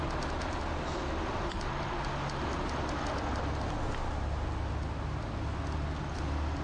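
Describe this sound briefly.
Street traffic and road noise heard from a moving electric scooter: a steady low rumble, with faint whines that rise and fall in pitch and a few light ticks.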